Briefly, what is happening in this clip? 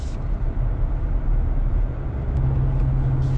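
Road and tyre rumble inside the cabin of a moving Kia Sportage NQ5 hybrid.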